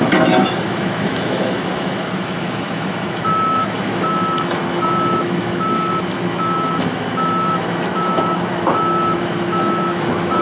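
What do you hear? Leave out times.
Takeuchi TB285 mini excavator's diesel engine running as the machine tracks backward off a steel trailer.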